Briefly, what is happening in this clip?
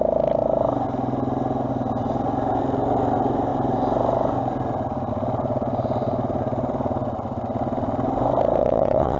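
Onboard sound of a quad bike (ATV) engine running under way, its revs swelling several times as the throttle opens.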